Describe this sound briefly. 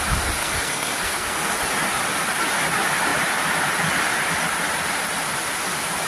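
Heavy downpour: a steady rush of rain falling and pouring off the edges of corrugated metal roofs.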